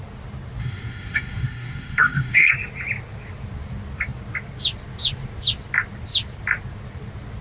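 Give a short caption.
Thrush nightingale singing in separate phrases of loud, sharp notes with pauses between them.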